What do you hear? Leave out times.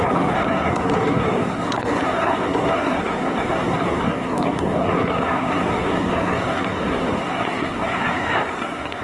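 Mountain bike rolling down a gravel singletrack: steady tyre noise on loose gravel mixed with wind on the microphone, with small rattles and clicks from the bike.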